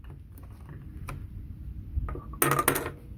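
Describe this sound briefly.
Board-game dice rolled for an APBA baseball at-bat: a faint click.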